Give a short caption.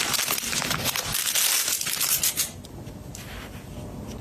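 Crinkling and rustling of packaging being handled, such as sheet-mask pouches, a cardboard box and a paper tube, with many sharp clicks and taps.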